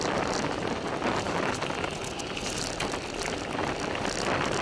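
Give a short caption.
Bicycle tyres crunching over a loose gravel track, with the bike and camera rattling and wind on the microphone.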